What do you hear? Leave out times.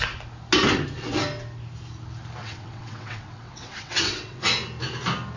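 Steel mounting frame clanking and scraping as it is worked loose and lifted off a plastic sprayer tank.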